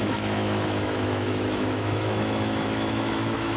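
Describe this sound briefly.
Motorcycle engine running at a steady pitch, heard from on board.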